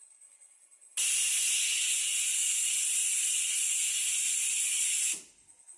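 Compressed air hissing loudly from a pulse-heat bonding machine for about four seconds, starting and stopping abruptly, after a short click at the start.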